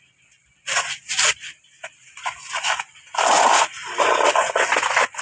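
A flat board scraping and pushing through loose sand in several short gritty strokes, the loudest about three and a half seconds in.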